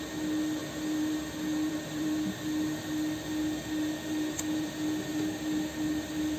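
A steady low machine hum that swells and dips about twice a second, with a single sharp click a little past halfway as a disposable lighter is struck to relight its flame.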